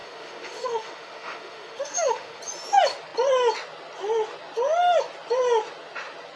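A dog whining and crying: a run of short, high whines, each rising and then falling in pitch, starting about half a second in and coming roughly every half second.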